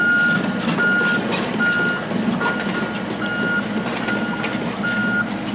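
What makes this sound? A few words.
backup alarm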